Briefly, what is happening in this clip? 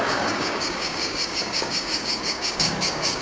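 Cicadas singing in a tree.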